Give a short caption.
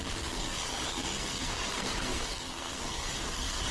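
Wind rushing over an action camera's microphone while riding a mountain bike, with the bike rattling over rough ground.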